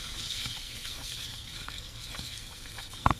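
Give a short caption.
Water spraying from a handheld bathing nozzle pressed into a wet poodle puppy's soapy coat: a steady hiss of water working through the fur.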